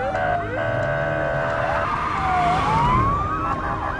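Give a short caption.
Several police sirens sounding at once, their pitches rising and falling and overlapping.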